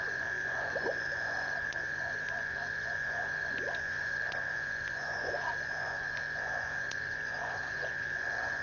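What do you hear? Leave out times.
A chorus of frogs croaking at a waterhole at night, in runs of quick repeated pulses, over a steady high-pitched drone.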